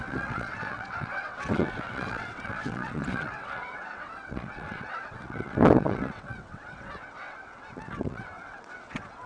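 A large flock of geese flying over, many honking calls overlapping. A few louder, nearer honks stand out about one and a half and five and a half seconds in, and the calling thins out toward the end.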